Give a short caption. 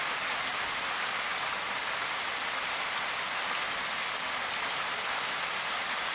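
Steady heavy rain falling on wet grass and muddy ground, splashing into puddles.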